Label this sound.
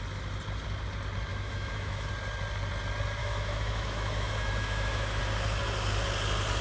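tractor engine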